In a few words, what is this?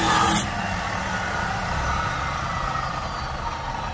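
motor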